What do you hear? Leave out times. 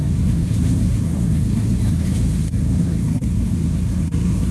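A steady low mechanical hum, even in level, that goes on without a break.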